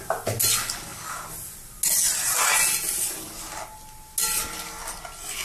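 A metal spoon stirring thick simmering moong dal in a metal kadai, scraping against the pan. There is a louder stretch of scraping a couple of seconds in and a sharp clink of spoon on pan past the middle.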